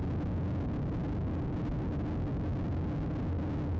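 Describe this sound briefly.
Loud, steady cabin noise of a Boeing 737-800 in flight: the roar of its CFM56 turbofan engines and rushing air, heard from a window seat, with a steady low hum under it.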